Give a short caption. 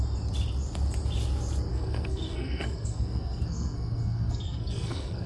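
Woodland ambience: a steady high insect drone and regular short chirps from insects and birds, over a steady low rumble from a distant aircraft, which the camper takes for a helicopter flying around nearby.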